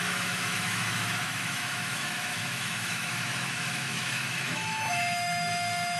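Steady rushing background noise with a low hum underneath. About four and a half seconds in, a short clear tone sounds, steps down in pitch and holds for about a second.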